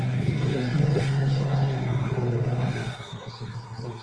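A steady low engine hum, typical of a vehicle idling close by, with faint voices over it. It drops away about three seconds in. A few short high chirps come near the end.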